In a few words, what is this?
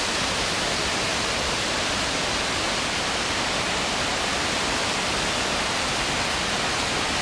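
waterfall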